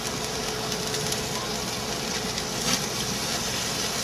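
Steady sizzling hiss of artichokes on a hot grill grate over open flame as an oily garlic and soy sauce baste is spooned onto them.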